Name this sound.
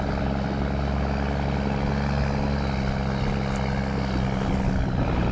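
engine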